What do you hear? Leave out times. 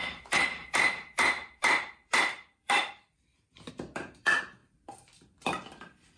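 Stihl German-style hatchet striking a short length of green wood on a chopping block to split it.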